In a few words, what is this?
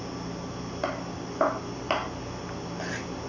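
click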